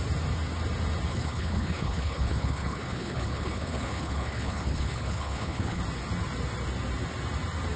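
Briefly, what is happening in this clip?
Fiber laser cutting machine cutting a steel beam: a steady hiss over a low hum, with no strikes or rhythm.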